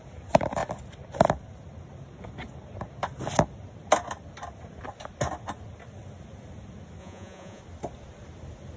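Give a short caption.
Scattered sharp clicks and knocks from gear being handled on a steel mesh tree stand.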